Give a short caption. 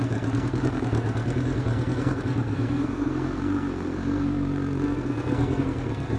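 Motorcycle engine running steadily at low road speed with an even, unbroken hum.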